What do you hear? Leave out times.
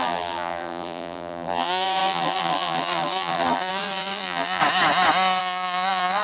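Small two-stroke petrol engine of an FG radio-controlled monster truck revving up and down as it is driven.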